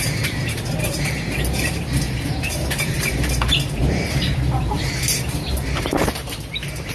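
Aseel chicks and hen pecking grain from a metal dish: scattered small clicks, with faint chicken calls, over a steady low rumble. One sharp thump about six seconds in.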